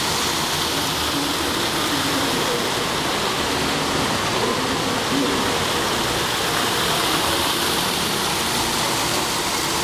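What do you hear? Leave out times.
Calves bawling over and over, about a dozen short rising-and-falling moos in quick succession.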